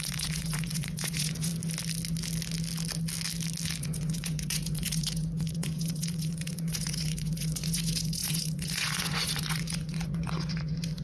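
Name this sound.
candy wrapper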